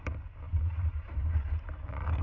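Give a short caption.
Kayak being paddled: water splashing and sloshing against the hull, with wind rumbling on the deck-mounted camera's microphone. A few sharp knocks stand out.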